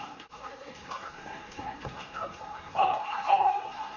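Shouted voices calling out across an outdoor football pitch, with two loud drawn-out calls near the end. The sound breaks off for an instant about half a second in.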